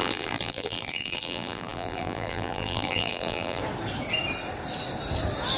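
Forest insect giving a steady high-pitched drone, with a rapid high trill of about a dozen pulses a second lasting about a second near the start, the loudest sound here, and a few short, faint bird chirps later.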